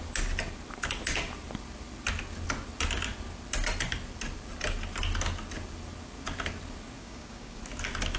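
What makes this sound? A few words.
computer keyboard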